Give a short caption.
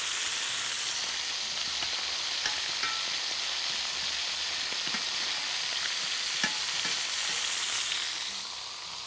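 Chicken thighs, garlic and rosemary sizzling steadily in hot oil in a stainless-steel frying pan, with a few light clicks of a spatula stirring the garlic and rosemary.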